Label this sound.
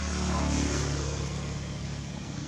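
motor vehicle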